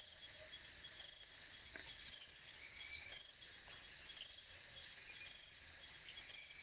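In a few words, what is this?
insects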